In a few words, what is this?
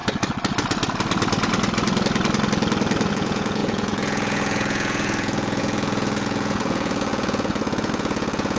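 snowblower engine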